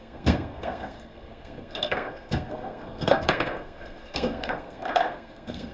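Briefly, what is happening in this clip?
Table football (foosball) table in play: irregular sharp clacks and knocks as the ball is struck by the rod-mounted figures and hits the table, some coming in quick runs of several hits.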